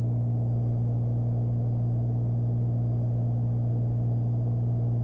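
Beechcraft Bonanza's six-cylinder piston engine and propeller droning steadily in flight, heard inside the cabin as a constant low hum.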